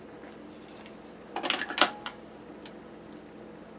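Tape and paper being handled on a planner page: a short crackly rustle about one and a half seconds in that ends in a sharp click, against a quiet room with a faint hum.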